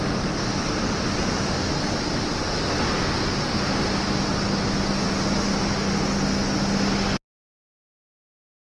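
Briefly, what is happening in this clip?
Steady factory-floor machinery noise: a constant rushing hiss over a low machine hum.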